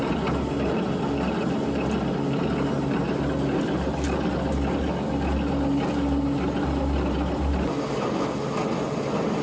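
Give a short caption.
Plastic-recycling machinery running steadily, a loud continuous mechanical hum from its motor and gearbox.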